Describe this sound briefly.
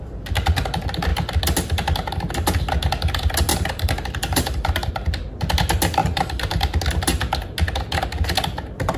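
Typing on a wireless keyboard with round typewriter-style keycaps.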